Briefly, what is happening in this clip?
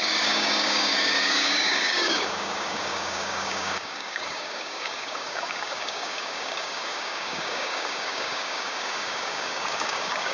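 Water rushing and splashing along the hull of a 900 mm radio-controlled sailboat under sail, heard close up from its deck.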